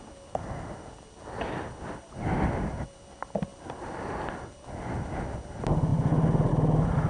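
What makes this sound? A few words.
go-kart engine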